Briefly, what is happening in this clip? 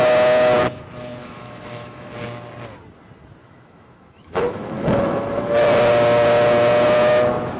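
The electric motor and five-blade propeller of an E-flite Spitfire Mk XIV 1.2m foam RC plane, heard on board as a steady high whine.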